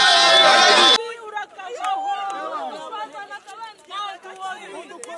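Loud crowd of football fans, many voices at once, cut off abruptly about half a second in; then several people talking at once close by.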